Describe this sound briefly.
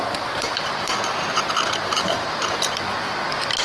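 Irregular light metallic clicks and taps of hand tools and small parts against an Aisan carburetor body during jet replacement, over a steady hiss.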